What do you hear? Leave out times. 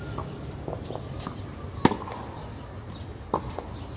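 Tennis rally on a hard court.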